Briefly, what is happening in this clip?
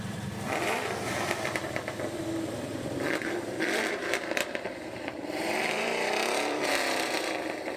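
Twin-turbo Lamborghini Gallardo V10 idling with a steady hum.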